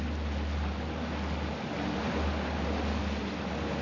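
Boat under way at trolling speed: the steady low drone of twin Mercury Verado V8 outboards, with wind on the microphone and the wash of the wake.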